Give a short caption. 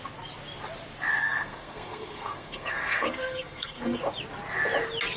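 Domestic chickens clucking again and again with short, arching calls. A few sharp clicks and clinks cut in among them.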